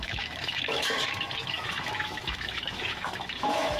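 A long wooden paddle stirs thin, boiling maize-and-cassava porridge in a metal pot over a fire, making a steady wet sloshing. Dry flour is being added gradually as the tuo zaafi is worked.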